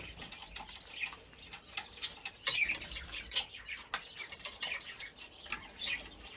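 A zebra dove chick being handled and turned over in the hand: feather rustling and fluttering mixed with irregular short, high chirps and light clicks throughout.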